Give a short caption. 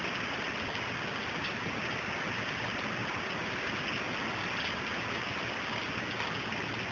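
Heavy rain pouring down in a steady, dense hiss, with water running across paving.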